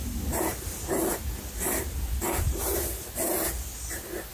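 Pencil drawing on watercolour paper: a series of faint, short scratching strokes, roughly two a second.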